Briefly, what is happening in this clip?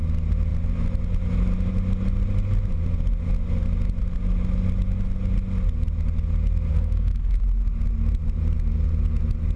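JCB Fastrac 3230 tractor's diesel engine running steadily under load as the tractor drives across a paddock, heard from the bonnet as a heavy low rumble.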